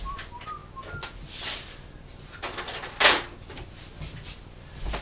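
Someone moving about off the bench, handling things: scattered clicks and rustles with a few short faint squeaks in the first second, a brief scrape about one and a half seconds in, and a louder sharp knock a little past three seconds in.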